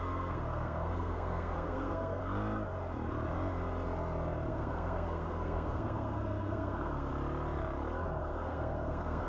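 Suzuki DR-Z400S single-cylinder four-stroke dual-sport engine running under way on a dirt trail, its note rising and falling a little as the throttle is worked.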